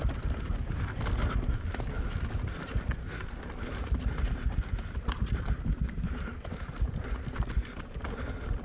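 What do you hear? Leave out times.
Mountain bike descending a rough enduro trail at speed: a dense, continuous clatter of chain, frame and tyres over roots and rocks, with wind rumbling on the microphone.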